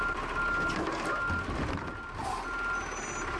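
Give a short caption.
Automated side-loading garbage truck working at the curb: its engine and hydraulics run steadily as the arm reaches out, grips and lifts a trash cart.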